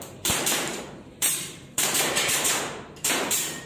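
A pistol fired in a string of about five shots, irregularly spaced, with a pair in quick succession near the end; each bang rings briefly in the room.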